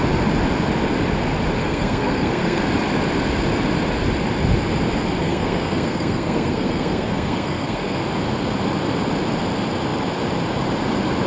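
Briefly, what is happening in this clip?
Surf breaking and washing up a sandy beach: a continuous, even rush of waves that swells and eases slowly.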